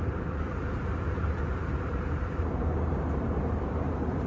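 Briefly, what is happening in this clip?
Steady in-flight cabin noise of an Airbus A321: the continuous drone of engines and airflow, heaviest in the low end.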